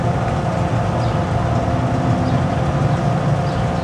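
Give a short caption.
A steady mechanical hum with several fixed tones under it, and faint short high chirps now and then.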